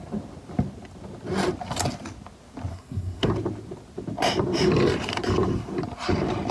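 Paper handling noise as a drawn sheet is moved and lowered close to the microphone: rustling and scraping with scattered clicks in irregular bursts, busiest from about three to five and a half seconds in.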